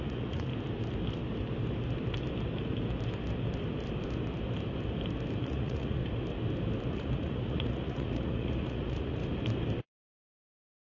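Steady rushing cabin noise of an aircraft in flight, with faint scattered clicks. It starts a moment in and breaks off into dead silence about ten seconds in.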